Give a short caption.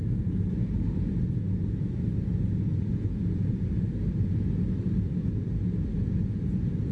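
Steady cabin noise of an Airbus A320-214 in flight, heard from inside the cabin: the even, low-pitched roar of its CFM56 engines and the airflow over the fuselage, unchanging throughout.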